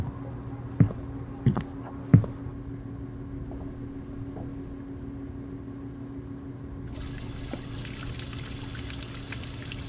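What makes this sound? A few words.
faucet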